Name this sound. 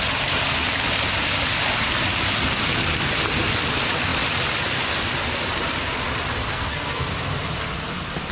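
rain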